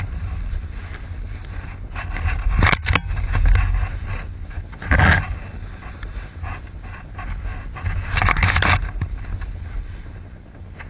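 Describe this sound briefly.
Snowboard sliding and scraping over bumpy, chopped-up snow, with wind rumbling on the action camera's microphone. Several short, louder scraping surges come through the run.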